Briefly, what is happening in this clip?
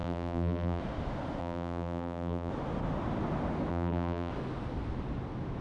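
Ocean surf breaking and washing up the beach, with wind noise on the microphone.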